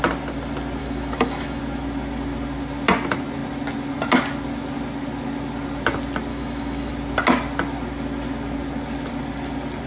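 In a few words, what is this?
pan and utensil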